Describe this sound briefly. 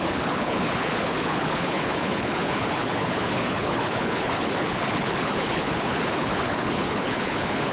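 The Hammersbach mountain torrent rushing and cascading over waterfalls in a narrow rock gorge, a steady loud roar of water.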